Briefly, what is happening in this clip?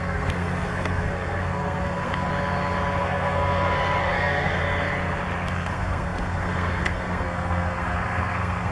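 Tractor engine running steadily under load as it pulls a plough through the soil, a continuous low hum with no breaks.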